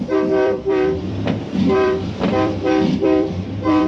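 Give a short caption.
Truck air horns of the multi-tone, train-horn type, blown in short rhythmic blasts of a chord, over and over.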